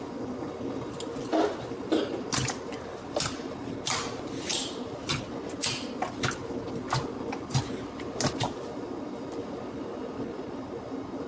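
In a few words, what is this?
slime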